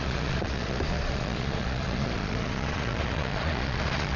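Steady rushing cabin noise inside a Boeing 787-8 on the ground, the air-conditioning running. About half a second in, two sharp clicks come as the seat's adjustable headrest wing is moved by hand.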